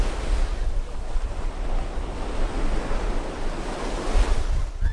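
Sea surf washing onto a sandy beach, with wind buffeting the microphone as a low rumble underneath.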